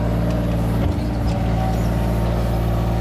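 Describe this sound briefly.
Kobelco SK17SR mini excavator's diesel engine running steadily under hydraulic load while it digs, heard close from the operator's seat. A few sharp knocks stand out over it.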